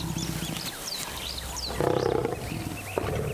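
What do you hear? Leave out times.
Adolescent lion growling: low, rumbling growls in several bouts.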